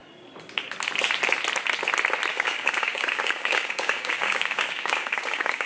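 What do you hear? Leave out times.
Audience applauding.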